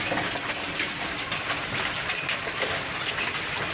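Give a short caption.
Volcanic lapilli and ash falling like hail: a dense, steady pattering of small stones on roofs, pots and paving.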